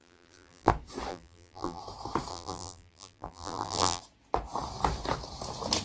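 Two graphite pencils jabbed and dragged hard over a large sheet of paper, scratching, scraping and tearing through it. A sharp stab comes about half a second in, then a run of uneven scraping and ripping strokes with further jabs.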